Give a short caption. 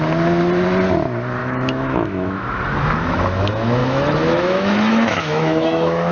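Car engines accelerating hard through the gears: the revs rise again and again, each climb broken by a quick upshift, with sharp cracks at several of the shifts.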